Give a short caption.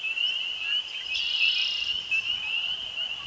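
Chorus of spring peepers: many short, high, rising peeps overlapping into a continuous shrill band.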